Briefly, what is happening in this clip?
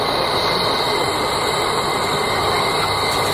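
JNR Class C57 steam locomotive C57 1 standing in steam, giving a steady, even hiss of escaping steam with a high, whistling edge.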